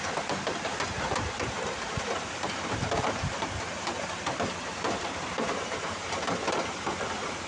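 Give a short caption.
Steady rain falling, with many irregular sharp ticks of drops striking a hard surface close by.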